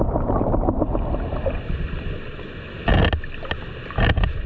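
Muffled water sound recorded underwater: a low churning rumble with scattered bubbling clicks, then two short, louder whooshing knocks, about three seconds in and again about a second later.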